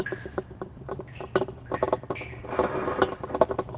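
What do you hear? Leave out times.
Footsteps crunching over rough, gritty ground.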